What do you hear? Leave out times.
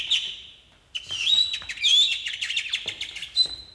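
Human imitation of birdsong made with the mouth: rapid chirps, tweets and twittering trills in short phrases with brief pauses between them.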